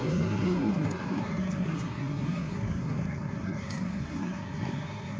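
Steady low hum of a car idling, heard from inside the cabin, with a faint tick about three and a half seconds in.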